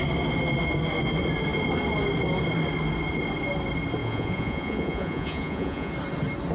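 Inside an SMRT C151C metro train slowing at a platform: the rumble of wheels and motors eases off, under steady high whine tones that cut out about six and a half seconds in. A short hiss comes about five and a half seconds in.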